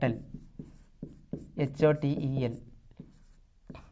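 Dry-erase marker writing on a whiteboard in short strokes, with a man speaking in short phrases; near the end the marker is heard alone as a few faint scratches and taps.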